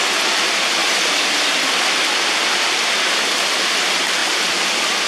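A steady, even hiss of outdoor background noise, with one faint tick just after the start. No monkey calls are heard.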